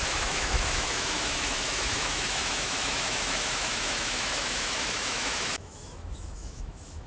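Small waterfall splashing into a rock pool: a steady, loud rush of water that cuts off suddenly about five seconds in, leaving a much quieter faint hiss.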